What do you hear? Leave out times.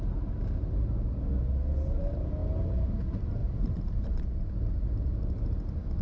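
Car driving on a road: a steady low rumble of engine and tyre noise.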